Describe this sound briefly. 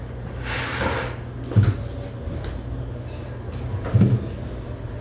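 Cleaning a chest freezer by hand: a cloth rubbing on the freezer's cabinet.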